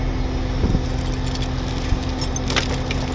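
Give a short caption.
Steel tire chains clinking and jangling as they are handled and hung on a heavy tow truck's outer dual tires, over the truck's diesel engine idling steadily.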